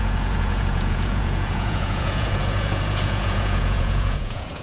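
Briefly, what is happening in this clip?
Heavy logging truck's diesel engine working steadily under load as the fully loaded truck crawls up a muddy slope on chained tyres.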